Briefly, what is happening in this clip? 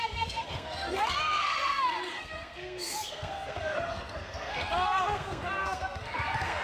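Basketball game in play on a hardwood gym floor: the ball bouncing, sneakers squeaking in short chirps, and voices calling out on and around the court.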